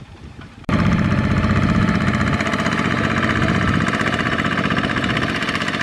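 Single-cylinder Kubota ZT140 diesel engine of a two-wheel walking tractor running while it pulls a loaded trailer, with a quick, even knocking beat. The engine is faint at first, then comes in loud and abruptly about half a second in.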